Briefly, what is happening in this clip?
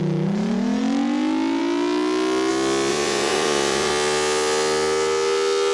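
Federal Signal Thunderbolt 1003 outdoor warning siren wailing.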